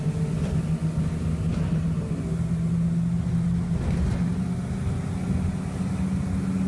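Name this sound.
bus engine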